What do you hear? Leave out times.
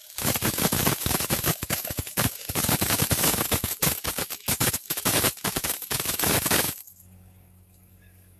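Coins poured from a mug onto a heap of coins, clinking and jingling.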